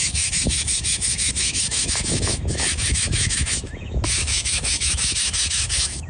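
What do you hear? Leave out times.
Hand scrub brush scrubbing the surface of a small weathered headstone in rapid back-and-forth strokes, a dry rasping hiss in runs broken by several short pauses.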